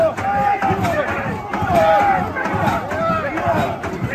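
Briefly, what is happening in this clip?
Crew and crowd shouting and cheering together while a hand-pumped antique fire engine is worked, with knocks of the pump brakes under the voices.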